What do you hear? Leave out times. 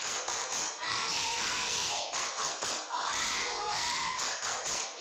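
A classroom of children shouting a clapping chant together in unison, loud and continuous.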